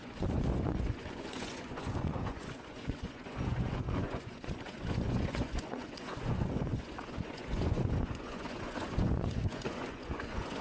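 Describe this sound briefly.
Mountain bike rolling down a rough dirt trail: tyres crunching over rocks and loose dirt, the bike rattling, with irregular low thumps from the bumps.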